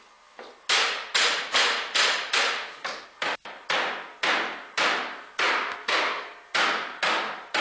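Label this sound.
hammer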